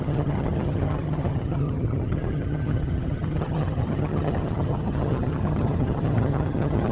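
Steady wind buffeting the microphone while riding on a motorcycle, heard as a constant low rumble.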